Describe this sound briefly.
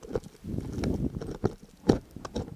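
Crampon footsteps crunching in snow at an uneven pace, with many sharp clicks and knocks, over a low rumble.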